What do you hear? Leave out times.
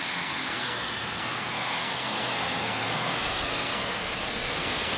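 Unlimited super stock pulling tractor, a modified John Deere 7720, launching and running at full throttle under the load of the pull.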